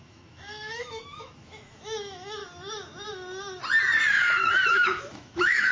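A toddler's wavering high vocalizing, then two loud, high-pitched excited shrieks, the second falling in pitch.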